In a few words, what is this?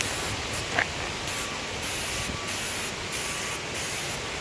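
spray can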